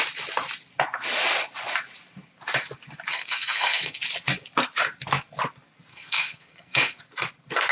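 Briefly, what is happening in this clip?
Rustling, scraping and light knocks of cardboard and wrapped card packs as a hockey card box is opened and its stack of packs is pulled out and set down on the counter, in a series of short irregular bursts.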